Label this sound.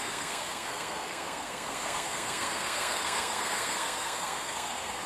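waves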